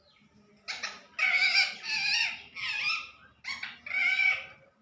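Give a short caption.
Rose-ringed (ringneck) parakeet calling and chattering in a series of shrill bursts.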